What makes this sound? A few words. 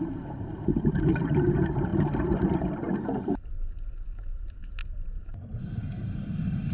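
scuba bubbles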